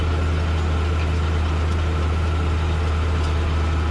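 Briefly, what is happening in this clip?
Case CS150 tractor engine running steadily under load while pulling a power harrow and seed drill combination, heard from inside the cab. A thin, steady high whine sits above the low engine note.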